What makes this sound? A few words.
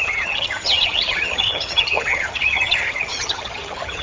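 bird chicks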